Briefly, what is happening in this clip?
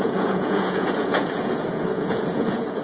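San Francisco cable car running along its track: a steady rumbling ride noise with a constant low hum, typical of the moving cable in the slot under the street.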